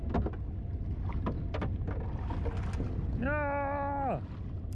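Wind and water noise on a small open boat, with scattered light knocks. About three and a half seconds in, a loud tone held at one pitch for about a second, gliding up at the start and dropping away at the end.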